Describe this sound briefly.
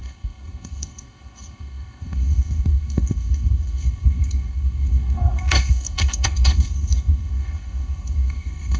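A low rumble with a few sharp slaps and knocks as naan dough is pressed onto the inside wall of a clay tandoor.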